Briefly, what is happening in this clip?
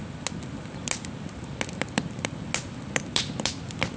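Open fire crackling: sharp, irregular pops and snaps over a low, steady rush of flame.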